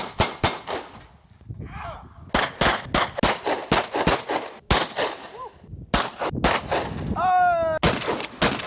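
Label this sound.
gun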